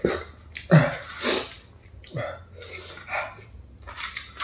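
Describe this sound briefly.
A person eating rice with his fingers: irregular chewing and smacking mouth sounds, with fingers working rice on a steel plate.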